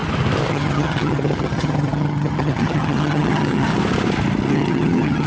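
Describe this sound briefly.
Trial motorcycle engine revving up and down in short bursts as the bike is ridden over rocks and through water, its pitch rising and falling with each blip of the throttle.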